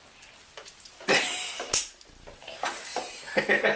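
Bath water splashing in a tub about a second in, with a sharp knock soon after; laughter starts near the end.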